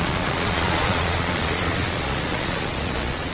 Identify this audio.
Soundscapes > Nature
The wind-blown desert sand flows downward. No birds, no animals, just the sand flowing endlessly, as if it never stops until the dunes reach the sea. It's very soothing. It sounds like rolling grains or cereals. You can easily make a loop with this track. * No background noise. * No reverb nor echo. * Clean sound, close range. Recorded with Iphone or Thomann micro t.bone SC 420.